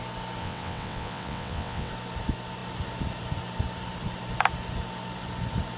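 Steady low hum with soft, irregular bumps from a plastic stirring stick working in a melting pot of molten embossing powder, and one brief high squeak a little under four and a half seconds in.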